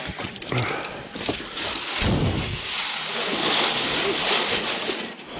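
Water sloshing and splashing as a wire-mesh screen of gravel is set into a tub of water and worked back and forth, with a low thump a little over two seconds in.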